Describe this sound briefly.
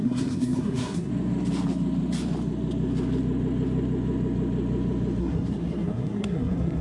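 Audi R8 Spyder's 5.2-litre V10 with a Capristo exhaust idling steadily, a low even running note.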